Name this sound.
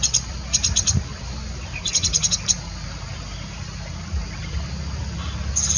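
bee-eater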